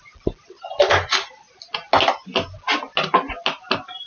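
Sharp knocks and clinks of kitchen utensils against a pan: one cluster about a second in, then a quick run of separate knocks through the second half.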